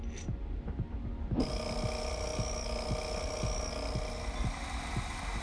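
Milling machine cutter machining the edge of a metal workpiece, starting about a second in: a steady hiss of cutting with a high whine. Under it, a regular ticking of about three or four strokes a second from the running machine.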